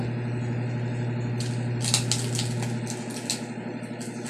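Crunching bites and chewing of crispy deep-fried pork intestine, close to the microphone, a cluster of sharp crackles about two seconds in, over a steady low electrical hum.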